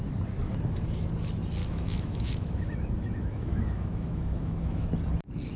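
A boat engine running with a steady low hum, and a few short high ticks about two seconds in.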